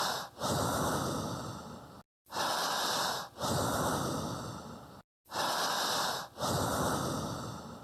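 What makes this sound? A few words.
breathing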